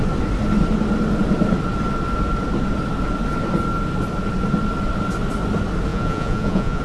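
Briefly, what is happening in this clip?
WCAM-1 electric locomotive's traction motors running at speed with a steady high whine, over a low rumble and the irregular clicks and clatter of wheels on rail joints.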